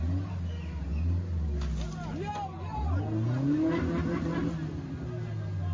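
A UAZ off-road vehicle's engine revving in bursts as it pushes through deep mud, its revs rising sharply near the start and again about three seconds in. Shouting voices are heard over it in the middle.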